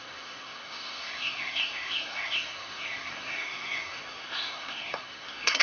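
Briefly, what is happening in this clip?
Camp gear being handled on a metal camp table: scattered clinks and knocks.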